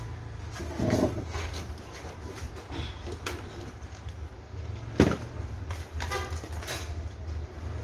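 Handling noise from fitting a crossover board and its wires into a wooden speaker cabinet: scattered knocks and rustles, the sharpest about five seconds in, over a steady low hum.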